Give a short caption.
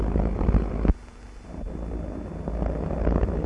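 Hughes H-4 Hercules flying boat's eight Pratt & Whitney R-4360 radial engines running as it moves on the water, a deep steady rumble and drone on an old film soundtrack.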